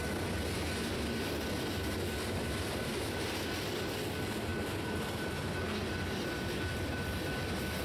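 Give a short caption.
Covered hoppers and tank cars of a freight train rolling past at close range: a steady rumble of steel wheels on the rails.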